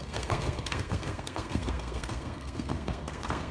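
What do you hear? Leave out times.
Horse's hoofbeats at a canter on the soft dirt footing of an indoor riding arena.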